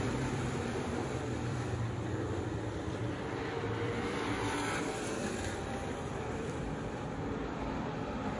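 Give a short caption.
A field of dirt-track race cars running at speed around the oval, their engines blending into a loud, steady drone.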